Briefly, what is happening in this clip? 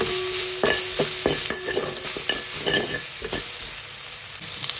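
Dried sprats, onions, garlic and green chillies sizzling in oil in a stainless steel pan, stirred with a metal spoon that scrapes and clinks against the pan in repeated strokes.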